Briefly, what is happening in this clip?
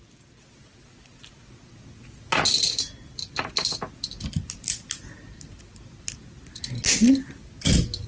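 Gold-tone paperclip-link jewelry chain clinking and jingling in the fingers in short, scattered bursts. There are small metallic clicks as a link is worked open to split the chain in half.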